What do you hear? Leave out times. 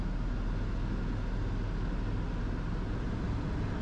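Helicopter in flight heard from inside the cabin: the steady, loud drone of rotor and engine.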